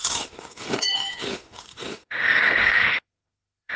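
A person chewing crunchy snack sticks close to the microphone, crisp crunches over the first two seconds. Then comes a loud hissing noise lasting about a second that cuts off abruptly, and it comes back briefly near the end.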